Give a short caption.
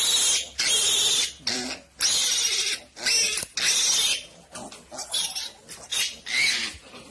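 Newborn piglet squealing in a string of loud, long, shrill screams while held and restrained to have its needle teeth clipped with a nail cutter.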